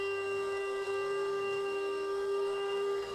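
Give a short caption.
Cherylon portable car vacuum running with a steady high whine, its hose nozzle sucking up crumbs and broken nut pieces from the carpet.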